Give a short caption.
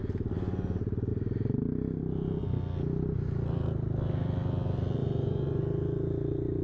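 Honda Ruckus scooter's small single-cylinder engine running under way on a gravel road.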